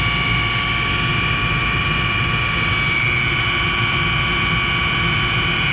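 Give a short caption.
Tour helicopter in flight: steady engine and rotor noise with a constant high whine.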